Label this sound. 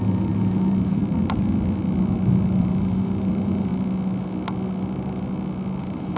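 jet airliner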